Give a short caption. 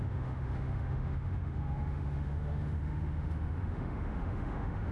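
Steady drone of a vehicle travelling at speed on a highway, heard from inside: a low engine and tyre rumble with road hiss.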